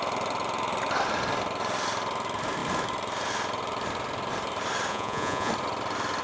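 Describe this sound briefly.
Cub Cadet two-stage snowblower's small gasoline engine running steadily as the machine is driven forward.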